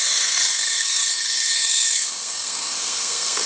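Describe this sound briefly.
Small vertical belt sander running, its abrasive belt grinding the rusty carbon-steel tang of an old chef's knife in a steady hiss.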